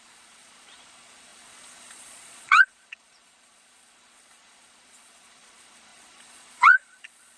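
Two loud call notes about four seconds apart, each a quick upward-sliding note followed by a short click: an imitation Gambel's quail call, sounded to draw the male quail to the caged female.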